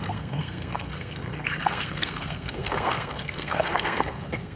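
Light splashing and trickling in shallow muddy water as fish wriggle and are picked up by hand, in short scattered splashes and drips.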